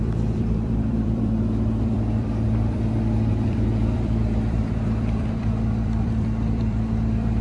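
A steady machine hum, with a few even low tones that do not change in pitch.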